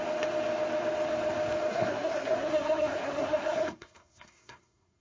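Epson EcoTank ET-2800 inkjet printer running its initial ink charge, priming the print heads: a steady mechanical hum with a high steady tone. It cuts off abruptly about three and a half seconds in, leaving a few faint clicks.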